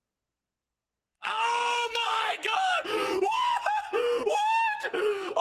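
A man screaming and yelling in excited disbelief, long drawn-out cries that start suddenly about one and a half seconds in and run on with short breaks.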